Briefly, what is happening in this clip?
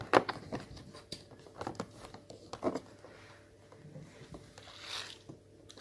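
A cardboard advent calendar box being pressed and torn open by hand, giving sharp cardboard cracks and crunches.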